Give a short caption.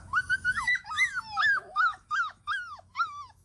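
Husky puppies whining and crying in fast runs of short, high cries that fall in pitch.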